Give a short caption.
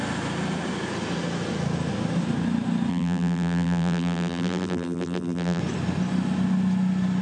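CrossCountry Voyager diesel multiple unit moving along the platform, its underfloor diesel engines giving a steady loud hum that rises and falls a little in pitch, over the rumble of the train running on the rails.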